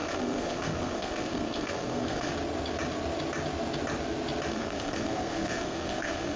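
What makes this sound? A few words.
Stirling engine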